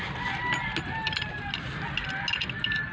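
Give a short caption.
Irregular metallic clicks and clanks of a pipe wrench gripping and turning the threaded fittings at a water meter connection. Chickens cluck in the background.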